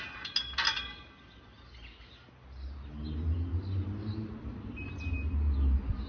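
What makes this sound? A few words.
bird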